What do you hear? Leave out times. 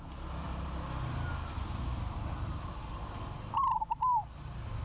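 Crossbred perkutut (zebra dove) cooing loudly close to the microphone.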